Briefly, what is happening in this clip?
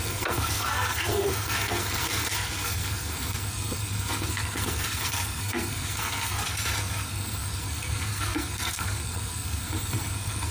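Sugar syrup in a saucepan coming up to the boil over a gas flame, bubbling and sizzling.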